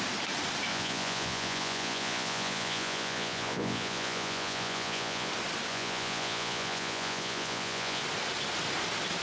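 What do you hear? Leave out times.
Hailstorm: hailstones and heavy rain pelting down in a dense, steady hiss.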